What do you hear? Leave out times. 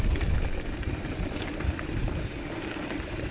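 Hardtail mountain bike rolling fast down loose rocky dirt.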